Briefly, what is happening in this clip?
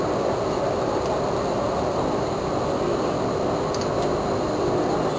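Dash 8-300 turboprop engines running, heard inside the passenger cabin as a loud, steady drone with a low hum.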